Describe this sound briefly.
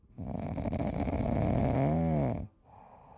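A sleeping cat snoring: a quiet in-breath.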